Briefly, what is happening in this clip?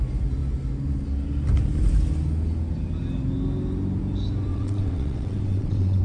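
Vehicle engine running with steady road rumble, heard from inside the cabin, the engine note rising and falling a little.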